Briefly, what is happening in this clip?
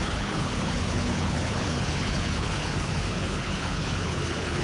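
Steady road traffic on a busy city street.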